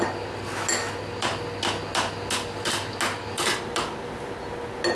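Metal spoon clicking against a metal tart pan while pressing coarse semolina dough flat: about a dozen sharp, unevenly spaced taps over the first four seconds, then one more near the end.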